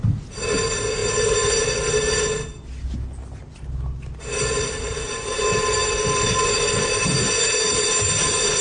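Electric doorbell buzzer ringing twice: a buzz of about two seconds, then a longer one of about four and a half seconds.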